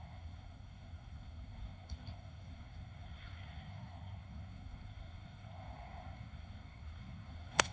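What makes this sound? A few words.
golf club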